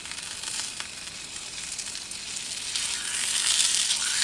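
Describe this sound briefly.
Food sizzling in a cast iron pan over a campfire.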